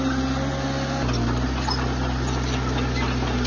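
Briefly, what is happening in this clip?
Bulldozer's diesel engine running as it pushes soil, its low note shifting a couple of times, with scattered sharp clanks.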